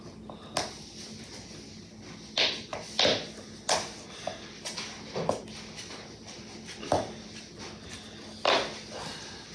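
Silicone pop-it fidget ball having its bubbles pressed in by fingers, giving about eight short, sharp pops at irregular intervals.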